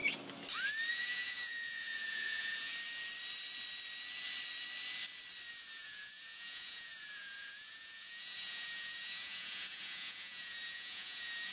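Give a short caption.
Handheld angle grinder running with a high steady whine while cleaning weld spatter off a welded steel harness bar, its pitch dipping briefly each time the disc is pressed against the metal.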